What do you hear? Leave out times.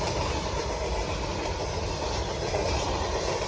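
Freight cars of a long manifest train rolling past close by: a steady, loud rumble of steel wheels on rail.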